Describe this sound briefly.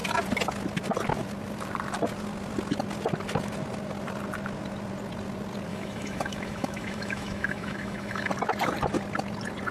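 Water poured from a gooseneck kettle onto coffee grounds in a paper-lined V60 dripper, trickling, with many scattered sharp clicks and knocks over a steady low hum.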